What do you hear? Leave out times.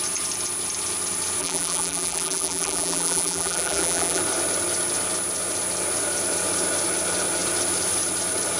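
Chinese mini lathe running steadily at about 980 rpm while a twist drill in the tailstock chuck bores into the spinning workpiece: an even machine hum and whine with no breaks.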